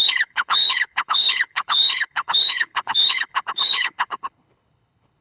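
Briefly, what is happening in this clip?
Grey francolin calling.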